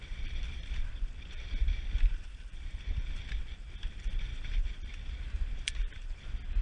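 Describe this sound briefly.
Wind buffeting the microphone of a camera worn by a skier moving at speed, a steady low rumble, over the continuous hiss of skis and poles on snow.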